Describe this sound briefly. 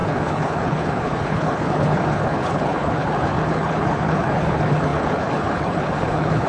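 Steady road noise inside a moving car at highway speed: tyre and engine drone with a low hum.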